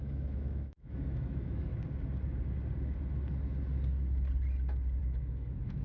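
Ford Sierra driving, heard from inside the cabin: a steady low rumble of engine and road noise. The sound cuts out for an instant about a second in.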